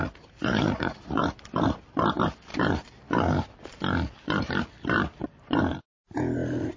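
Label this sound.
pig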